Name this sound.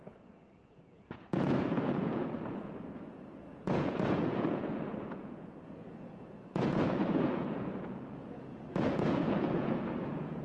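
fireworks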